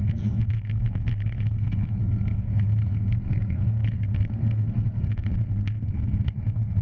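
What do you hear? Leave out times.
A road vehicle running at a steady, constant speed: a continuous low engine and road drone that neither rises nor falls.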